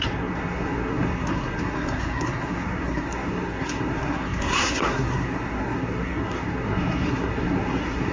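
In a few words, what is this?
chewing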